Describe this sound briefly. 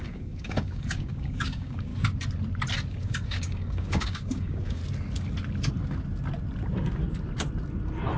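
Water lapping and slapping against a small boat's hull over a steady low rumble, with many short clicks and knocks scattered throughout.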